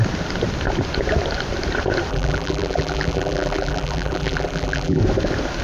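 Underwater sound picked up by a submerged camera in the sea: a steady crackle of many small clicks with gurgling, bubbly water noise, a few louder knocks, and a short muffled low sound about four and a half seconds in.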